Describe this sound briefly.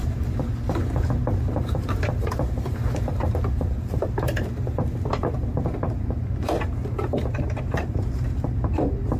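Singer Quantum computerized sewing machine stitching along a fabric edge.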